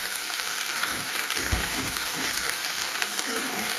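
Ginger-garlic paste frying in hot oil in a pan, sizzling with constant spluttering crackles. A single dull knock comes a little under two seconds in.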